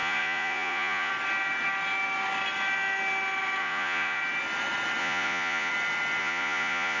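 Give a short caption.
CNC router spindle running with a steady high whine while a small end mill cuts into a wooden board.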